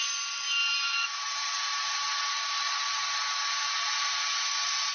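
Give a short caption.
CNC milling machine's end mill cutting metal turbine blades.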